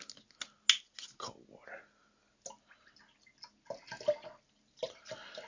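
A clear plastic water bottle being handled: scattered sharp clicks and crinkles of thin plastic, the sharpest crack about half a second in.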